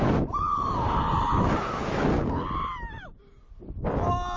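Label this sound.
screaming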